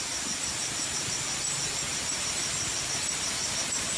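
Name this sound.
coucal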